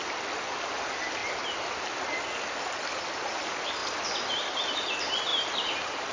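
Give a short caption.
Steady rush of water from a cascading waterfall and stream.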